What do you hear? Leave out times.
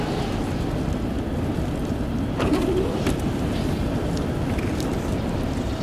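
Steady road and tyre noise of a car driving on a wet road, heard from inside the cabin.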